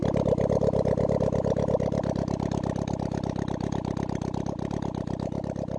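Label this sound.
kart engine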